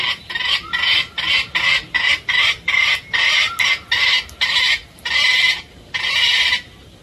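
Wild junglefowl giving a fast run of short calls, about three a second, that stops near the end.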